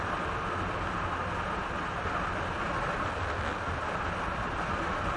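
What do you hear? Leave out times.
A car driving, heard from inside the cabin: steady tyre and road noise with the engine running underneath.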